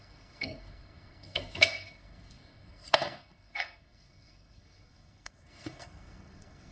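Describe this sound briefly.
Metal clinks and light knocks from a brake caliper and screwdriver being handled and fitted over a brake disc: about half a dozen short, sharp clinks, irregularly spaced.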